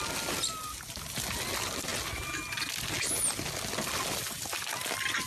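A troop of macaques scrabbling and feeding on gravel, with scattered crunching and rustling clicks and a few thin, high calls that glide slowly in pitch.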